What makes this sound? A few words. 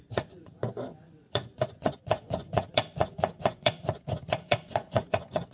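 knife chopping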